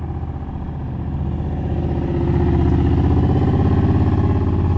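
Cruiser motorcycle engine running as it rides past towing a small trailer. It gets louder from about one and a half seconds in and falls off sharply near the end as the bike moves away.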